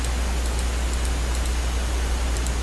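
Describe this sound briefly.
About a dozen faint, irregular clicks from a computer mouse and keyboard, over a steady low electrical hum and hiss from the recording microphone.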